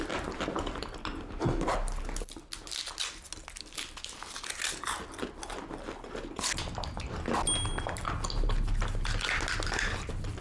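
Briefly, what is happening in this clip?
Close-miked crunching and chewing of chocolate-coated ice cream bars, a dense run of crisp bites with some crinkling.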